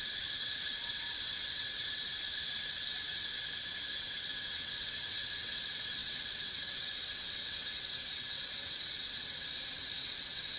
油茶園, 魚池鄉五城村, Nantou County - Cicada and Bird sounds
Cicada sounds, Bird sounds, In the morning
Zoom H2n MS+XY
Yuchi Township, 華龍巷43號, 8 June 2016